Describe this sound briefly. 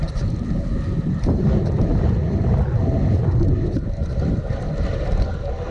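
Wind buffeting an action camera's microphone: a loud, continuous low rumble.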